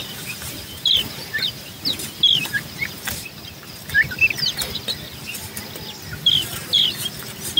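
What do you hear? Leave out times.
Grey francolin chicks peeping.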